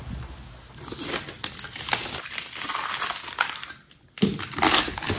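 Plastic wrapping and crumpled packing paper crinkling and rustling as they are handled and pulled out of a packed mold, with a short pause and then louder rustles and a light thump near the end.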